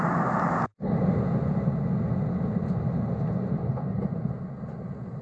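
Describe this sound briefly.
Airliner cabin noise: the steady rush of jet engines and airflow heard from a passenger seat.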